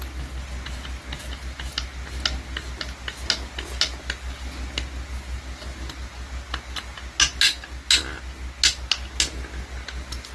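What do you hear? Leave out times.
Light clicks and taps of a hex driver and small screw hardware against an RC car's carbon-fibre chassis as a screw is driven in by hand.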